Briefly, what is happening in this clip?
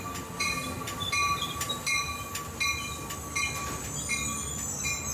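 Shore Line East passenger train pulling into the station.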